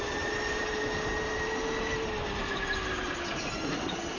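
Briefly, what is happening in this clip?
Go-kart running at speed on the track: a steady whine over rumbling noise.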